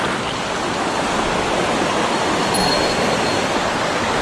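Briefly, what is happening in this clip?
Shallow mountain stream running low over rock slabs and boulders: a steady rush of water.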